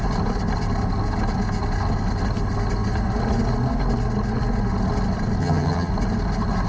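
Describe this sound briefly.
Junior sprint car engine heard from inside the car, running steadily at low speed as the car rolls slowly around the dirt track. The pitch wavers a little.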